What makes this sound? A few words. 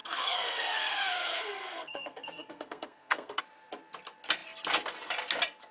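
stringing machine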